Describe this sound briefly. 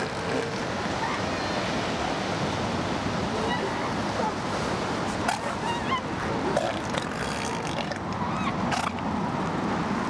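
Steady outdoor background noise with faint, indistinct voices and a few brief knocks or clicks.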